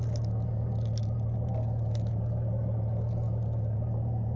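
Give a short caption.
Boat engine running steadily at one constant pitch, with scattered light clicks and knocks over it.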